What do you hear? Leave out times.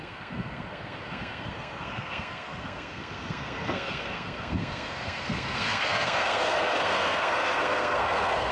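Jet engines of a Lion Air Boeing 737 running on the runway.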